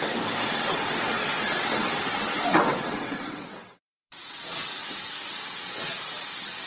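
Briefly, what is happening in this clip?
Steam train running, heard from an open carriage window: a steady hiss of steam and rushing air.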